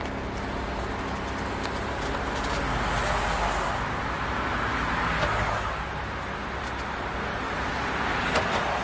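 Steady roadside traffic noise from passing cars, with a few light knocks as the wooden pot lid and the sausage are handled.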